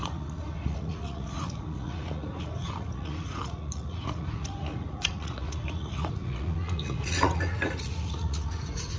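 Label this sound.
clay chewing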